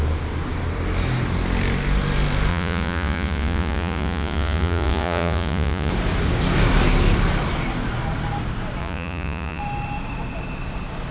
Traditional street, Traffic sound
10 April 2017, ~17:00